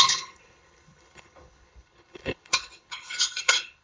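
A metal spoon clinking against a clay pot: one short ringing clink at the start, then a quick cluster of clinks near the end.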